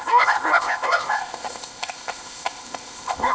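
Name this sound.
bird flock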